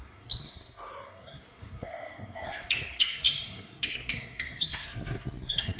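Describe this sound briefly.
Young macaque monkeys screaming.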